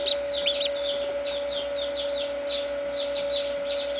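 Duckling peeping: rapid, repeated high peeps, each falling in pitch, several a second, over a steady hum.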